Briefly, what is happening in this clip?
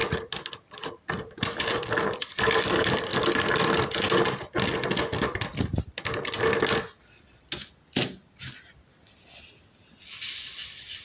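Ice chunks in a plastic tub being stirred into lye with a spatula, making an uneven run of clicks, knocks and scrapes.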